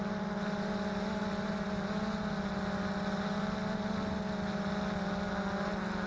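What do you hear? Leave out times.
Small drone's electric motors and propellers whining steadily as it hovers, heard from its onboard camera.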